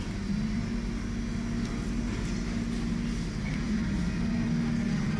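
Restaurant room noise: a steady low hum, with a faint sharp click near the end.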